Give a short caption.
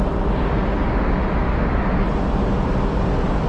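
Ship's running machinery heard inside the funnel casing: a loud, steady drone with a low rumble and several steady hums underneath, unchanging throughout.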